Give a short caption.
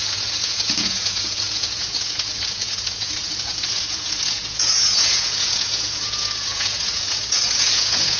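Chopped okra frying in hot oil in a karahi.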